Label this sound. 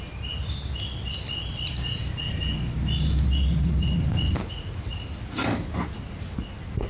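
chirping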